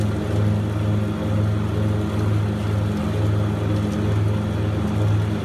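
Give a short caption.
Grasshopper 325D diesel zero-turn mower running steadily with its Power Vac blower drawing in leaves: a low engine drone that throbs in a slow, regular beat over a whoosh of rushing air.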